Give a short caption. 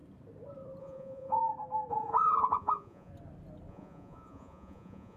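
Zebra dove (perkutut) cooing.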